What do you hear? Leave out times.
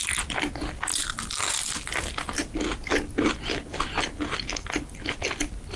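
Close-miked eating of a flaky matcha-filled cruffin: crisp pastry crunching at each bite, with chewing in between.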